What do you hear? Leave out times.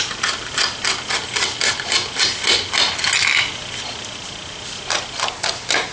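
Quick, irregular small metal clicks and taps of a precision screwdriver's T7 Torx bit working the tiny screws in a hard drive's metal cover.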